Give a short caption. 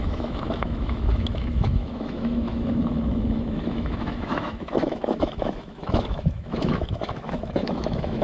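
Mountain bike ridden over a dirt trail: tyres rolling over the ground and the bike rattling over bumps, with frequent clicks and knocks.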